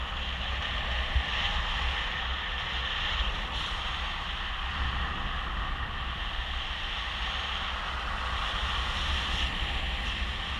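Steady wind rushing past a paraglider pilot's camera microphone in flight, a constant airflow hiss with a low buffeting rumble underneath.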